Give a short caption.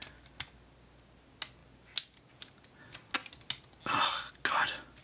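Plastic parts of a transforming-robot toy figure clicking as they are folded and pressed into place, a scattered series of sharp clicks.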